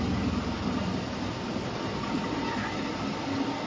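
Panko bread crumb production line machinery running: the vibrating sieve screen and conveyor make a steady mechanical noise, with a low hum that weakens after about a second.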